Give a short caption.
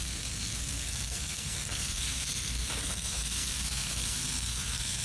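Glazed carrot slices sizzling in a hot nonstick skillet, the burner just turned off, as a slotted spatula stirs and scoops them, with a couple of light taps of the spatula against the pan.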